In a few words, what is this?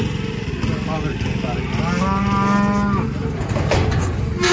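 cow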